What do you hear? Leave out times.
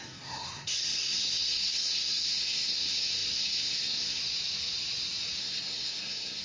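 Regional passenger train's brakes squealing in several high, slowly falling tones as it comes to a stop.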